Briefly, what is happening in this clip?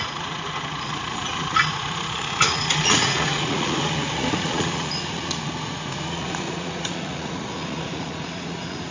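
Ford 7740 tractor's diesel engine running steadily under load as it pulls a three-disc plough through hard, dry ground.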